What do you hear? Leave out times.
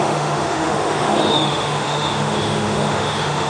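Propeller plane flying overhead: a steady, droning engine hum with several pitched tones.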